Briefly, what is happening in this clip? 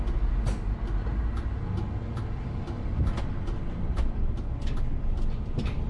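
VDL city bus running, heard from the driver's seat: engine and road rumble with frequent small cab rattles.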